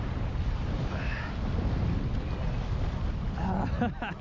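Strong wind buffeting the microphone over small waves washing up a sandy shore, a steady rushing noise. Near the end a brief voice-like sound is heard as the fish is grabbed in the shallows.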